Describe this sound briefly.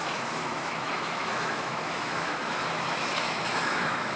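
Steady rushing noise like wind on the microphone, with faint soft thuds at fairly even spacing from a horse's hooves tölting on soft arena footing.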